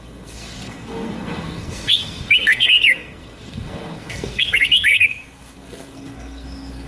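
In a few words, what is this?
bulbul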